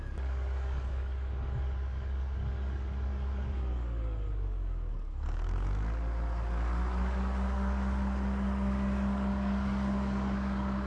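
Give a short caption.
White farm tractor's engine running under load while plowing snow.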